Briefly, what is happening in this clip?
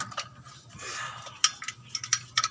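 Metal hand tools clinking irregularly on the bolts of a Mitsubishi L300's clutch cover as it is being unbolted from the flywheel.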